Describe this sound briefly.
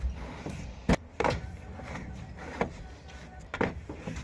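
Cut marble strips being stacked by hand: a series of sharp stone-on-stone knocks and clacks.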